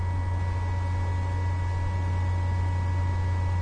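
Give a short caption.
Steady electrical hum and hiss in the recording: a strong low buzz with a few faint steady high whining tones above it, unchanging throughout.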